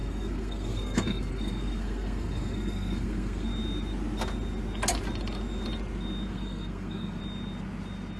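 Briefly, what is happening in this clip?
Hyundai Robex 235 LCR-9 excavator's diesel engine running steadily at idle, about 860 rpm.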